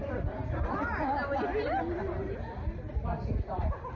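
Group chatter in a large hall: several people talking over each other, busiest about a second in, with a laugh near the end. Short low thuds run underneath.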